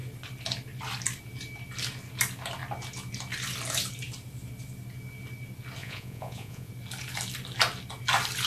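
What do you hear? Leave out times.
Soapy hands rubbing and squeezing a lump of recycled soap in a sink of sudsy water.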